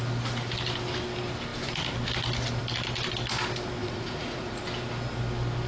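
Computer keyboard typing in a few short bursts of rapid key clicks, over a steady low hum.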